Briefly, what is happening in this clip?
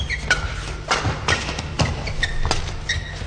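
Badminton doubles rally: rackets striking the shuttlecock again and again at an uneven pace, with short squeaks of shoes on the court floor between the hits.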